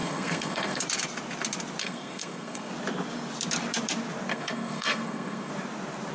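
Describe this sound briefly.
Ratchet-and-pawl clicking: scattered light clicks.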